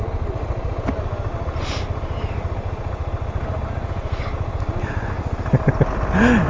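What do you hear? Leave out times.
KTM 390 Adventure's single-cylinder motorcycle engine running steadily at low speed.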